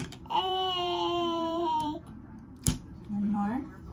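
A young child's voice holding one long, high-pitched wordless call, like a drawn-out 'whoa', followed a second later by a single sharp click and a short low vocal sound that rises at its end.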